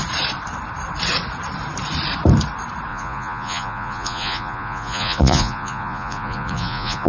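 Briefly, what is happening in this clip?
A thin metal blade slicing through a packed block of kinetic sand.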